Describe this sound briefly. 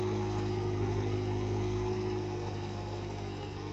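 Zettelmeyer ZL 1000 wheel loader's diesel engine running steadily as the loader drives over a grass silage pile to pack it down.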